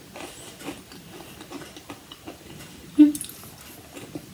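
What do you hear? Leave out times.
A person chewing a crunchy Takis Fuego rolled tortilla chip with the mouth closed, irregular crunches scattered through.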